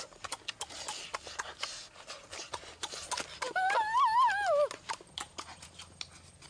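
Close-up eating sounds: lips smacking and wet clicks as grilled fish is bitten and chewed. About three and a half seconds in comes a high, wavering cry lasting about a second.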